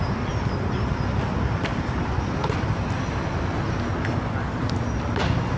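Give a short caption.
A basketball striking the court's metal hoop and bouncing on the paving: a few separate sharp knocks.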